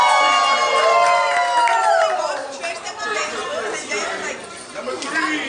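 A group of children's high voices rising together in a long held cheer for about two and a half seconds, then settling into excited chatter.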